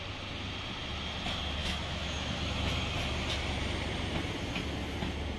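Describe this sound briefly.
DE10 diesel locomotive hauling the Maya 34 track-inspection car as it pulls past.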